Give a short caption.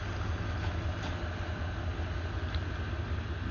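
Engine of a heavy-duty GMC Sierra dually pickup running steadily at low speed as it pulls away towing a food trailer: a low, even rumble.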